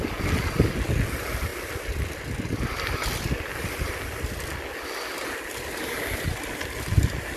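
Wind buffeting an outdoor microphone: an uneven, gusty low rumble with a light hiss above it, easing briefly a little past halfway and coming back.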